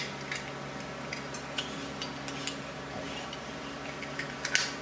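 Scattered light clicks and clinks of wiring and small parts being handled and pressed into a metal lamp base, a dozen or so irregular taps with the sharpest ones just after the start and near the end.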